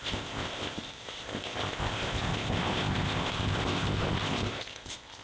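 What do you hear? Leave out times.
Wet nylon tent fabric rustling and flapping as tents are taken down and shaken out. The noise grows busier and louder.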